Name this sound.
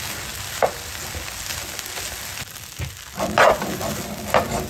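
stir-frying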